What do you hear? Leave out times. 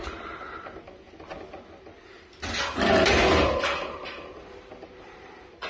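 Knocks and rattles of an overhead hanging grip obstacle as a child grabs it and swings on it.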